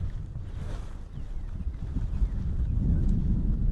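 Wind rumbling on the microphone, a little stronger in the second half, with a few faint high chirps.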